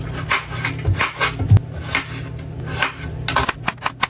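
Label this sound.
cooking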